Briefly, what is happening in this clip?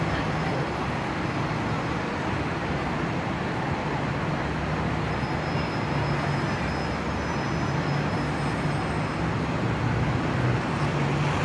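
Steady street traffic noise from double-decker buses and cars.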